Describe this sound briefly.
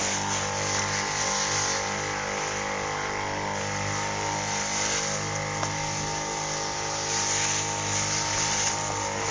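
Motorised crop sprayer running with a steady humming drone.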